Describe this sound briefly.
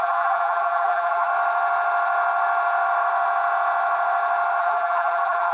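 Class 33 diesel locomotive sound played by a DCC sound decoder through the small speaker of an OO-gauge model, with the locomotive standing and its engine idling. It is a steady, thin tone with no bass.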